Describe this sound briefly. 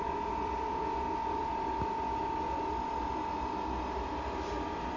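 Diesel air heater running: a steady high whine with a low rumble beneath, and no regular ticking of a fuel dosing pump.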